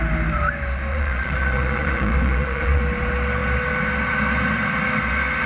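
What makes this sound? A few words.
model jet turbine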